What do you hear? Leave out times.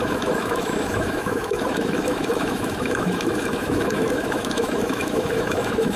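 Underwater sound picked up by a camera held below the surface while snorkelling: a steady, muffled rushing with faint scattered clicks and crackles.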